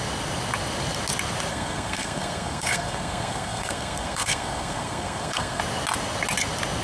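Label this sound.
knocks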